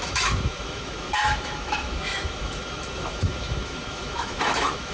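A few sharp clicks and clacks of small objects being handled at a toy checkout counter, the loudest about a second in, over a low background hum.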